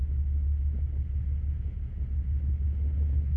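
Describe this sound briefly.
Steady low rumble of the Santorini Palace high-speed ferry's engines, heard on the open deck near the smoking funnels.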